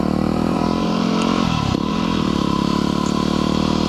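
2010 Yamaha WR250R's 250 cc single-cylinder four-stroke engine running steadily while the bike is ridden along the road. Its note dips and climbs back once a little under two seconds in.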